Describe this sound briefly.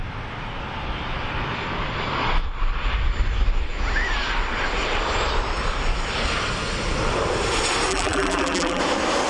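Turbofan engines of jet airliners on landing approach passing low overhead.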